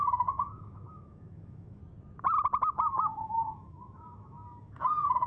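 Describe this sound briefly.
Local zebra dove (perkutut) singing loudly: repeated phrases of rapid, rolling staccato cooing notes, some long runs and some short groups of coos, with brief pauses between phrases.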